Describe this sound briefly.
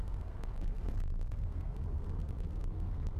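Car cabin noise while driving: a loud, steady, deep rumble of the engine and tyres on the road.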